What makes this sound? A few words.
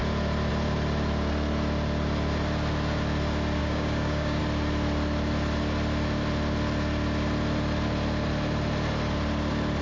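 sawmill engine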